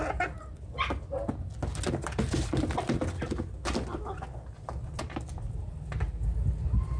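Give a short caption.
Young chickens.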